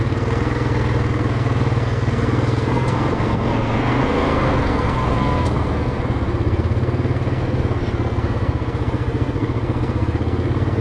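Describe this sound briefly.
Vehicle engine running steadily while driving along, with no revving.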